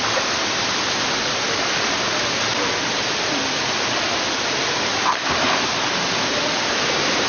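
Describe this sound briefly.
Steady rush of falling and splashing water in an indoor pool hall.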